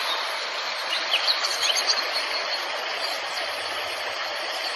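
Steady, fairly loud outdoor hiss with a few short high chirps about a second and a half to two seconds in and again near the end.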